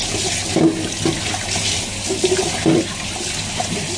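Kitchen tap running steadily into a sink as a fish is washed and cleaned under it, with a few short knocks from handling at the sink.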